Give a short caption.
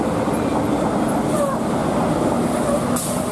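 Large bus running loudly and steadily.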